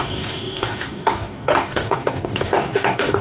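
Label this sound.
mixing bowl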